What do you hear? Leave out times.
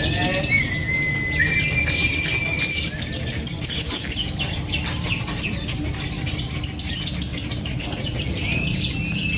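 Many songbirds chirping and chattering at once, a dense high rapid twitter that never lets up, with a few short whistled notes breaking through.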